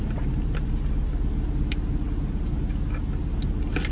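Steady low hum of a car's engine idling, heard from inside the cabin, with a few faint light clicks.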